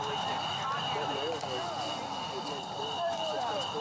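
Horses walking on arena dirt, their hoofbeats a soft clip-clop, under indistinct talking from people nearby. A steady high-pitched tone runs underneath.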